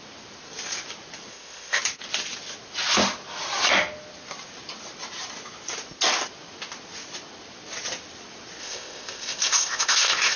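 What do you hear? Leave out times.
A block of butter being taken from its cardboard carton and unwrapped by hand. A few scattered taps and rustles of the box come first.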